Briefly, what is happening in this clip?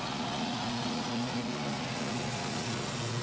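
Zero-turn riding lawn mower running steadily while cutting grass, a constant engine hum.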